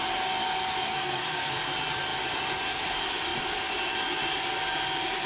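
iRobot Roomba Dirt Dog robot sweeper running across bare wooden floorboards: a steady whir from its motors and its counter-rotating brushes and side sweeper arm.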